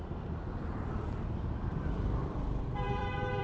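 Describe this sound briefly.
Steady rumble of road traffic.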